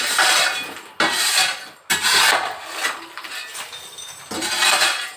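Hammer striking broken brick and concrete rubble, about four blows roughly a second apart, each a sharp crash followed by clattering debris.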